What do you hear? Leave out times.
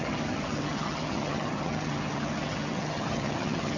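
Navy MH-60 Seahawk helicopters lifting off and flying low past the camera: a loud, steady rotor and turbine noise.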